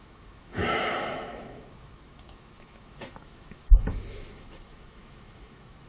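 A man sighing heavily, about half a second in. A little later comes a loud, deep thump close to the microphone, with a few faint clicks around it.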